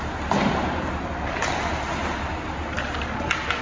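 Ice hockey play: a steady hiss of skates and rink noise with several sharp clacks of sticks and puck, and a heavier thud under half a second in.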